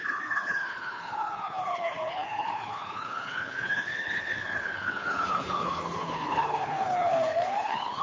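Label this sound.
fire alarm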